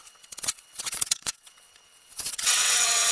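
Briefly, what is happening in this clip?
A few light clicks and taps of a tape measure and square being handled on plywood.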